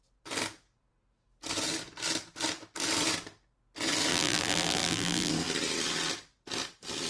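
3D-printed RC tank's DC gear motors driving its plastic tracks in short starts and stops, then one steadier run of about two and a half seconds, then two more short bursts.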